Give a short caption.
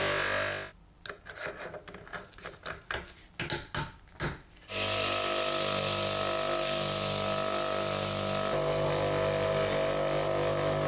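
Electric motors running steadily: a bench buffing wheel polishing small steel parts and a drill spinning a rod against sandpaper.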